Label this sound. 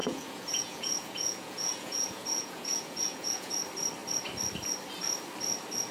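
cricket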